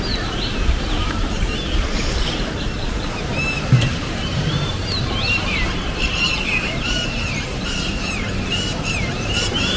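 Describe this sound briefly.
Many small birds chirping in quick, short calls throughout, over a steady low hum of background noise.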